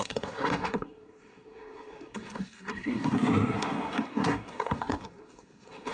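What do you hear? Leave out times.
Hard plastic parts of a Toyota GR Yaris's stock air intake box knocking, clicking and scraping as the airbox lid and housing are worked loose and lifted out by hand, in several bursts with quiet gaps between.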